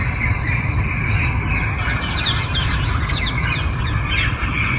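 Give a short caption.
Many birds chirping and calling at once, a steady dense chatter, over a low rumble.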